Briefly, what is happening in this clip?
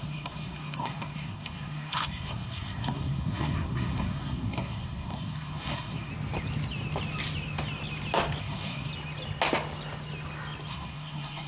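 Open-air ambience over a steady low hum.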